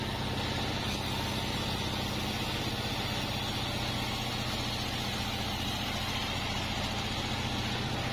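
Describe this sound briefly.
Large 36-inch sawmill band saw running steadily, its motor and blade making an even drone.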